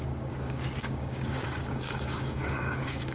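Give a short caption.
Paper and card packaging inserts from a smartphone box being handled: scattered light clicks, snaps and rustles. A steady low hum sits underneath.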